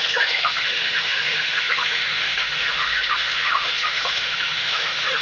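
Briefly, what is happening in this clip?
Ginger-garlic paste frying in hot oil in a kadhai: a steady, dense sizzle.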